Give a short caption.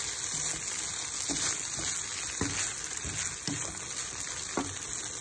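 Pansit noodles and vegetables sizzling as they are stir-fried in a pan, a steady frying hiss. Now and then the spatula knocks and scrapes against the pan as the noodles are tossed.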